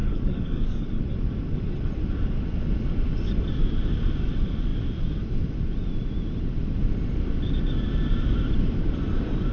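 Wind buffeting the microphone of a camera on a selfie stick during a tandem paraglider flight: a loud, constant low rumble that rises and falls without a break.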